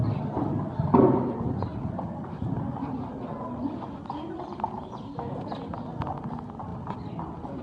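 Hoofbeats of a horse cantering on the soft footing of an indoor arena during a show jumping round, an uneven run of dull thuds that is loudest in the first second or so.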